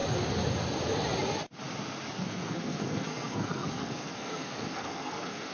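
Waterfall pouring into a rock pool, a steady rush of falling water, broken by a momentary dropout about one and a half seconds in where the recording cuts.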